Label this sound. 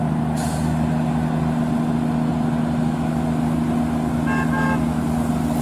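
truck engine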